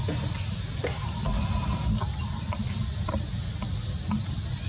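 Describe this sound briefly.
Outdoor ambience of a steady high hiss over a low rumble, with scattered small clicks and crackles of dry leaf litter shifting under the monkeys.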